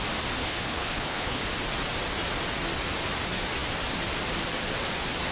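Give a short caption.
Steady white noise: an even, unbroken hiss spread across all pitches, with no tones, beats or changes.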